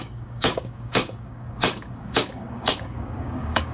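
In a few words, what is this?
hammer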